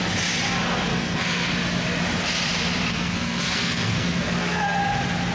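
Ice rink game sound: skates scraping and carving the ice in short hissing strokes over a steady low hum, with a brief pitched call near the end.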